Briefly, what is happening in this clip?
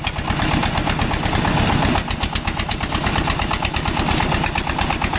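Small self-propelled walk-behind corn harvester's engine running steadily with a fast, even firing beat while the machine picks corn.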